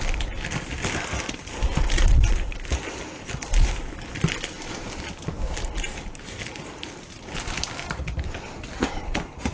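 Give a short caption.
Metal spoon scooping brown sugar from a plastic container and working it into a plastic mixing bowl: scattered scrapes and rustles with sharp clicks and a few dull knocks.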